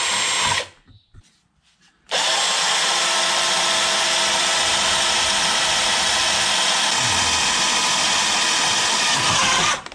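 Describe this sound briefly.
Power drill boring out spot welds in a car body's sheet-metal layers.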